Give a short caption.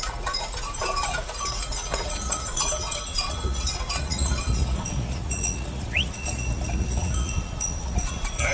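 A flock of sheep and goats on the move, with many small livestock bells clinking irregularly.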